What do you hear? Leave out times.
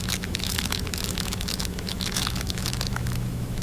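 A small shiny foil blind bag being crumpled, smoothed and pulled open by hand, making a faint, dense crinkling.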